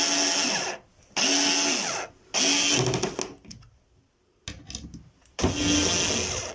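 Bosch cordless screwdriver motor running in four short bursts of about a second each, driving a screw into a cabinet door. A few light clicks come between the third and fourth bursts.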